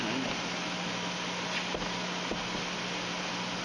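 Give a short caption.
Clausing Colchester 15-inch lathe powered up, its motor and oil pump running with a steady hum while the spindle is not yet turning.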